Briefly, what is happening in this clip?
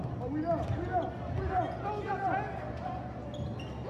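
Basketball game sounds on a hardwood gym floor: sneakers squeaking, a basketball bouncing, and voices calling out.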